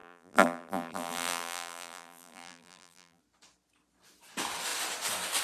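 Handling noise: a sharp knock and a second clack about half a second in, then rustling that fades out, and a longer rustle starting near the end, as items are picked and moved around on a table.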